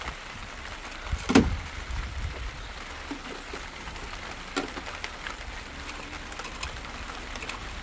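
Small clicks and scrapes of the Toyota Aygo's engine oil dipstick being worked in and out of its tube during an oil-level check, with one louder knock about a second in, over a low steady rumble.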